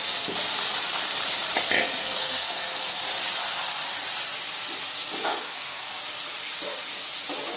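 Raw chicken pieces going into hot oil and fried onion in a steel kadhai, sizzling loudly and steadily, with a few clicks and scrapes of the stirring spoon against the pan.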